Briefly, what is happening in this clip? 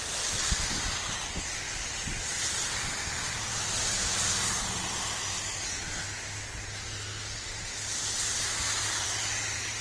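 Snowstorm wind rushing against a phone microphone in uneven gusts, over a steady low hum.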